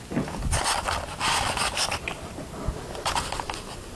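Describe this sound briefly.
Close scratching and scraping in several short bursts: a cat's paws and claws scrabbling at the carpet as it pounces on a moth.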